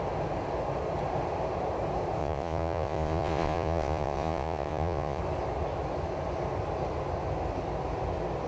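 SEPTA Broad Street Line subway train running through a tunnel, heard from inside the front car: a steady rumble of wheels on rail. A brief high hiss comes near the end.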